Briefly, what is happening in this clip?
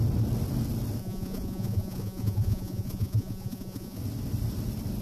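In-cabin sound of a 2014 VW Golf VII R with its turbocharged 2.0-litre four-cylinder driving fast on a soaked track in heavy rain. A steady engine drone mixes with road noise and the constant hiss of water spray and rain on the car.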